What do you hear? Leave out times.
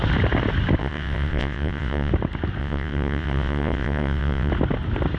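Car driving along a road, with steady road noise and wind buffeting the microphone.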